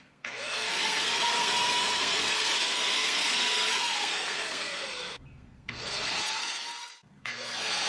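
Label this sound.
paint sprayer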